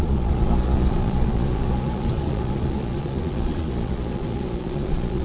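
A steady low rumble, even in level with a slight swell about half a second in.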